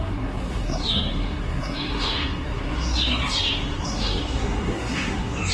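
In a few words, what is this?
bird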